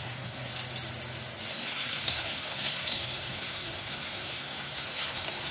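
Boiled potato pieces sizzling in hot mustard oil in a kadai, a steady hiss with crackles and spits as more pieces are dropped in.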